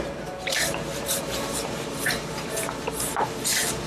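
Whiteboard eraser wiping across a whiteboard in a series of short rubbing strokes, with one sharp knock about three and a half seconds in.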